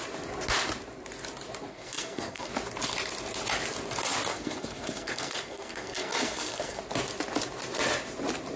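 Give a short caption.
Cardboard box being cut open with scissors and pulled apart by hand: irregular snips, rips and crinkling of cardboard.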